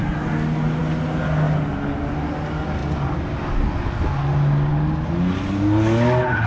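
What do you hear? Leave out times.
Drift car's engine revving hard through slides.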